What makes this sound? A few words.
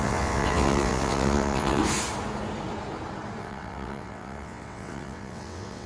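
dump truck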